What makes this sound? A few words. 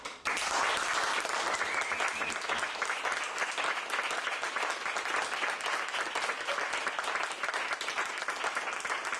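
audience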